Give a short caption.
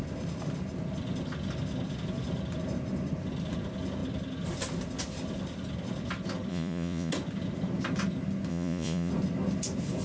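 ČD class 340 electric locomotive running at speed, heard from inside its cab: a steady low rumble and hum of the running gear and traction equipment. Sharp clicks from the wheels on the track come every now and then, some in quick clusters.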